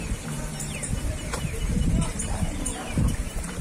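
A cow walking up over grass and dry leaves: a few dull thuds of its hooves, about two seconds in and again a second later.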